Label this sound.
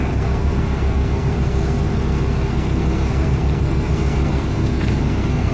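ambient noise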